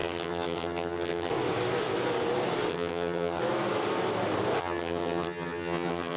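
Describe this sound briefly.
A pack of wingless sprint cars racing, several engines running at once, with their pitch rising and falling as the cars go through the turns.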